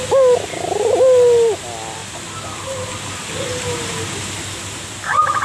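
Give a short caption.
Zebra dove (perkutut) cooing: a couple of bending coos.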